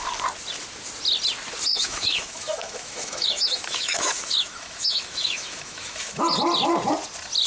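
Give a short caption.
Tibetan mastiff puppies at play, giving a few short yips and whines. Birds chirp quickly and continually behind them.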